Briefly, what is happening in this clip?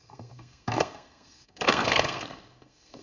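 Sage Kitchen Wizz Pro food processor running briefly as a whole potato is pushed down the wide feed chute through the large chipper disc, cutting it into chips.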